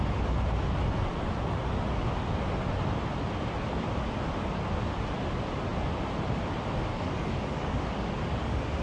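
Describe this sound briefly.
Steady rush of flowing river water.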